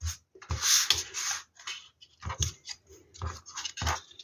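Paper cut-outs being slid across and laid down on a plastic cutting mat by hand: a series of short rustles and scrapes with soft taps.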